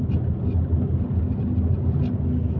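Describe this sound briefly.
Car interior noise while driving: engine and road rumble heard from inside the cabin, a steady low drone.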